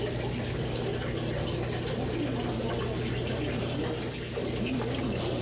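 Water running steadily in an aquaponics system, with a low steady hum underneath.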